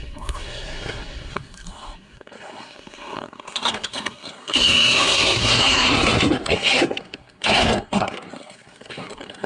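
Cordless drill driving an ice auger, boring into lake ice: a loud whirring grind with a steady whine that starts about halfway through and runs for about two seconds, then a short second burst. Quieter scraping and handling noise comes before it.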